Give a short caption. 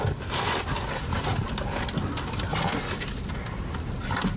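Steady low rumble inside a car.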